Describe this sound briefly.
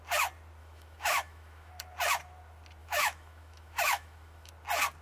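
Chainsaw file being pushed across a saw chain's cutter tooth in steady one-way strokes.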